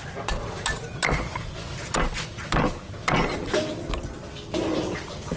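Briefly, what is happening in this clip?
Cleaver chopping through raw chicken on a round wooden chopping block.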